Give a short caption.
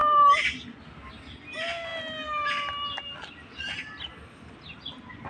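A cat meowing several times, each meow drawn out and falling in pitch.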